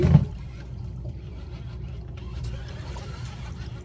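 A short burst of voice in the first half-second, then a steady low rumble aboard a boat.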